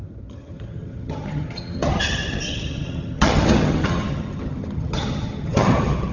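Badminton rackets striking the shuttlecock in a fast rally: a string of sharp hits about half a second to a second apart, the loudest from about three seconds in, each trailing off in the hall's echo.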